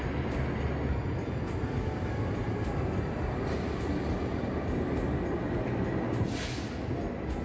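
Passenger train arriving slowly: a diesel-electric locomotive running with a low drone as it hauls passenger coaches past, wheels clicking over rail joints. A short burst of hiss comes about six and a half seconds in.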